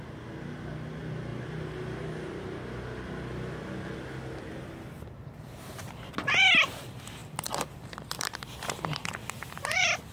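Orange tabby stray cat meowing twice, a loud rising-and-falling meow about two-thirds of the way in and a shorter one near the end, as a chicken-breast snack pack comes out. Between the meows, short clicks and crinkles from the plastic wrapper being handled.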